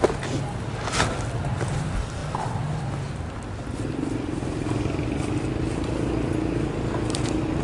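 Handheld-camera handling and footsteps on dry ground and brush, with a few sharp clicks and a faint steady hum coming in about halfway through.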